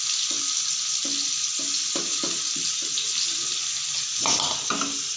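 Fish pieces shallow-frying on a chapati tawa: a steady sizzle throughout, with brief louder moments about four and a half seconds in.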